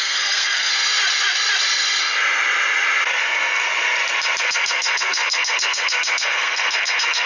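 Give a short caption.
Forging press running with a steady, loud mechanical whir as it squeezes a red-hot blade blank.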